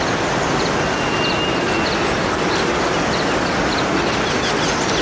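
Steady rural outdoor background noise with faint, sparse bird chirps scattered through it.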